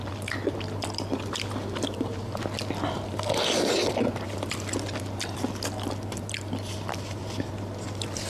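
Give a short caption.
Close-miked eating of braised duck heads: many small sharp crunches and mouth clicks from biting and chewing meat and cartilage.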